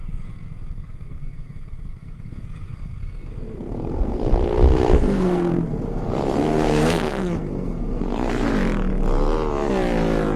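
Sport motorcycle's engine running over a steady low rumble while riding slowly, then from about three and a half seconds in revving, its pitch rising and falling several times as the bike pulls forward through traffic.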